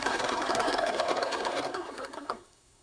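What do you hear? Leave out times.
Bernina sewing machine running steadily at an even speed, topstitching through the layers of a shirt collar.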